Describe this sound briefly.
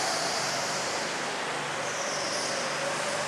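Go-kart engines running hard on an indoor track.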